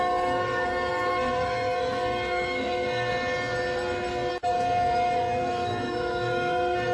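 Several conch shells (shankh) blown together in long held notes, their different pitches overlapping into one continuous horn-like blare. The sound drops out for a split second about four and a half seconds in, then carries on.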